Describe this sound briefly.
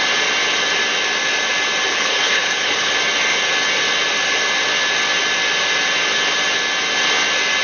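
KitchenAid Heavy Duty stand mixer running steadily, its wire whisk beating egg whites to a foam in a stainless steel bowl. A constant motor and gear whine with a steady high tone, unchanging throughout.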